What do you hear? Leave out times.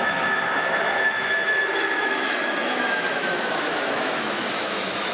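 Four Rolls-Royce Trent 500 turbofans of an Airbus A340-600 at take-off thrust as the airliner climbs out overhead.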